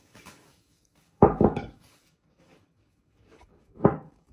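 A kitchen bowl being handled on a worktop: a short clatter of knocks about one and a half seconds in, then a single knock near the end.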